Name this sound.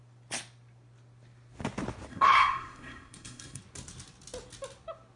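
dog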